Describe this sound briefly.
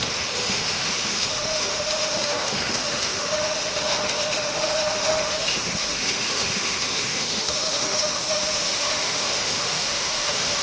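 Water spraying hard from a hose wand onto a metal gas grill, splashing and streaming off its lid and control panel in a steady hiss, with a faint steady hum underneath.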